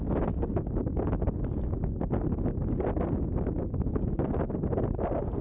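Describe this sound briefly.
Strong wind buffeting the microphone without a break, over choppy lake water lapping and slapping against a small boat's hull, with many brief splashy knocks.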